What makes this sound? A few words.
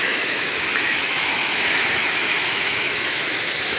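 waterfall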